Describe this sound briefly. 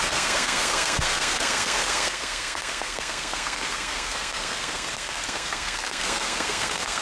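Steady rain falling on a camping tarp shelter, with many small drops ticking on it.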